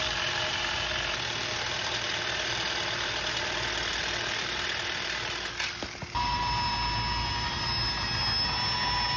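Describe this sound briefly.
Milwaukee power saws cutting through a steel satellite-dish mast mount.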